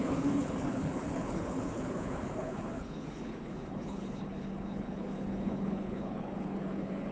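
DB S-Bahn electric multiple unit rolling along an underground platform with steady rail and running noise. About two and a half seconds in this gives way to a steadier low hum from the train standing at the platform.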